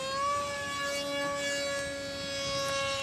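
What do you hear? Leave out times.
Radio-controlled model Sukhoi-30 jet flying overhead: a steady, high whine with several tones whose pitch slides slowly up and down as the plane moves around the sky.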